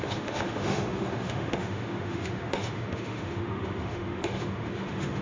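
A spoon stirring a wet yogurt-and-spice paste in a plastic bowl: soft wet scraping, with a few sharp clicks as the spoon knocks against the side of the bowl.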